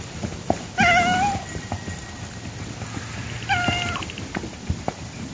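Two short, high-pitched animal calls about three seconds apart, each well under a second, with faint scattered taps in a quiet background.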